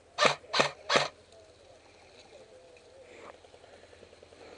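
Three shots from an M16-style airsoft rifle fired in quick single shots, about a third of a second apart, in the first second and a half; each is a short sharp crack.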